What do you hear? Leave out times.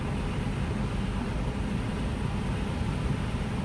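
Corn-harvesting farm machinery running steadily: an unbroken heavy engine drone with a faint steady whine over it.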